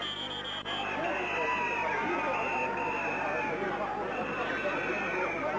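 Crowd hubbub: many voices talking and calling over one another, with a high, steady note sounding on and off.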